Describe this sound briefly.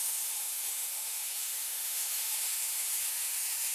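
CNC plasma cutting torch cutting a metal plate.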